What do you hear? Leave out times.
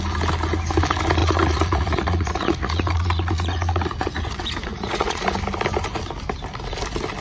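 A crowd of domestic ducklings peeping continuously while their feet patter and scrabble on a plastic basin.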